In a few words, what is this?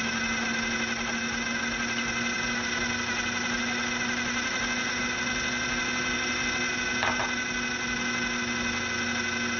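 food processor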